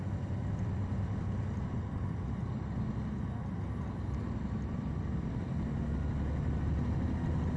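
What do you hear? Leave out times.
Caterpillar C13 ACERT diesel engine of a NABI 416.15 transit bus, heard from the rear of the bus.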